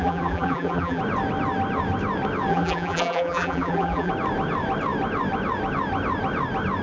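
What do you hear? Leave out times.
Police cruiser siren in a rapid rising-and-falling yelp during a pursuit, heard from the patrol car's dash camera.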